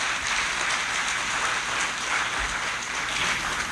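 Audience applauding, a steady clapping that starts to fade near the end.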